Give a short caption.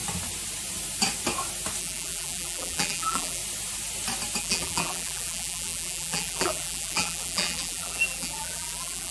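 Spiced cauliflower being stirred with a spatula in a stainless steel saucepan, with repeated knocks and scrapes against the pot.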